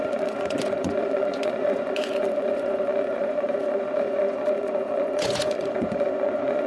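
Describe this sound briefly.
Electric motor and gear drive of a BLUEROCK MWS-808PMO motorized wire stripper running with a steady hum.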